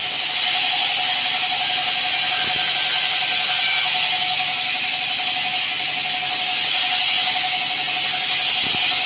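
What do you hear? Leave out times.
Sawmill band saw running with a steady whine while its blade rips a small green log lengthwise into boards. A high hiss from the cut comes and goes several times as each pass through the wood starts and ends.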